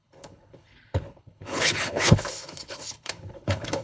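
Sliding-blade paper trimmer cutting a strip of paper: a sharp click, then a rasping scrape of the blade running along its rail through the paper for about a second and a half, and a few knocks near the end as the trimmer is picked up.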